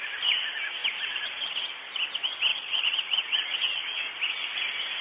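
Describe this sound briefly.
Birds chirping and trilling, with short calls repeating through, over a steady hiss of insects.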